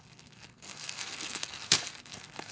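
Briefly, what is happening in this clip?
White tissue paper packing crinkling and tearing in uneven bursts as a capuchin monkey rummages through it.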